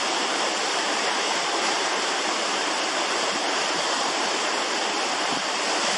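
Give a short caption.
Water of a partly frozen waterfall pouring steadily over rock into an icy pool, a continuous rush of falling water.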